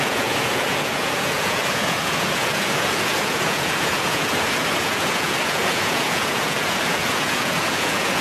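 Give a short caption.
Steady rushing of a small waterfall pouring down a rock face and over boulders into a rocky stream.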